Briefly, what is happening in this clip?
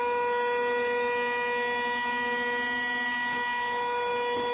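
A volunteer fire station's alarm siren sounding the call-out.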